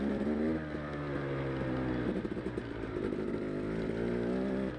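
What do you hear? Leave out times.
Dirt bike engine heard from on the bike, revving up and falling back over and over as the rider works the throttle and gears on the trail.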